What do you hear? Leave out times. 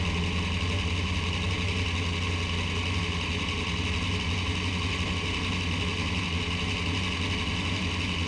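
Hummer rally-raid race truck's engine running under load, loud inside the cockpit while driving a dirt track.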